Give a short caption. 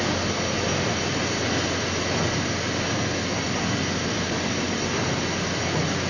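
Liberty ship's triple-expansion reciprocating steam engine running steadily under way: a dense mechanical din with thin, steady high tones over it.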